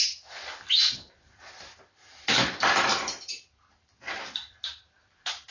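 Budgerigar chirping and chattering in a series of short calls, the loudest and longest about halfway through.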